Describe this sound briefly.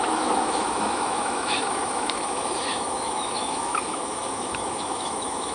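Steady high-pitched shrilling of insects such as crickets or cicadas.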